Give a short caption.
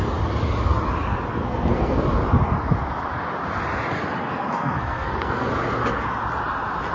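Road traffic passing close on a dual carriageway.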